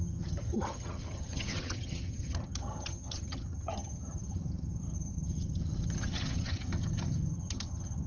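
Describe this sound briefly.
Dry sticks and twigs snapping and clattering as they are broken and laid for a fire, with scattered sharp cracks.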